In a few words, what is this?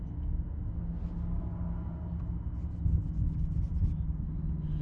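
machine hum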